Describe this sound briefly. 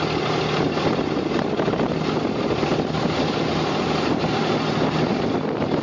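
Abra water taxi's inboard diesel engine running steadily under way, a loud, even drone with a constant low hum.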